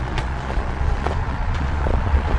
Dubois St, Newburgh, NY, USA - Night Walk on Dubois St
Evening stroll after a snow storm. Zoom F1 w/ XYH-6 stereo mic
New York, United States